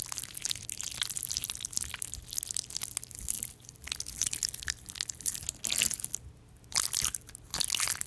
Guck, Slime, slippery Jelly slowly kneading squeezing with Hands, some Bubbles
Slime, Guck, Jelly